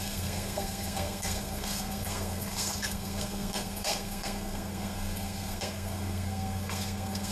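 Spatula stirring masala in a metal kadhai. It scrapes the pan and knocks its side in irregular sharp clacks, the loudest about four seconds in.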